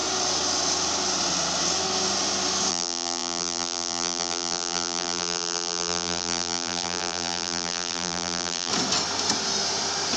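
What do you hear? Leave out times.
Halla HE 130W wheeled excavator's diesel engine running steadily under hydraulic load as it digs and loads soil. A few knocks and clatters come from the bucket working the dirt.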